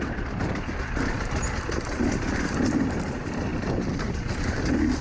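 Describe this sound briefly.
Husqvarna enduro dirt bike's engine running at low revs.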